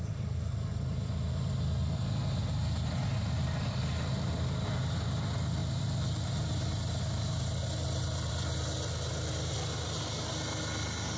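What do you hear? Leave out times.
CSX freight train rolling past, with a mid-train diesel locomotive drawing near.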